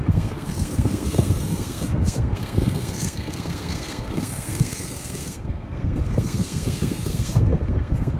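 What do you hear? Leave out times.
Wood being rubbed and scraped with an abrasive tool.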